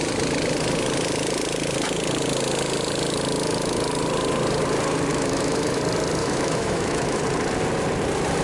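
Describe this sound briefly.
A 270 cc four-stroke go-kart engine running steadily under way, heard from on board the kart. Its pitch rises and falls gently as the kart speeds up and eases off through the corners.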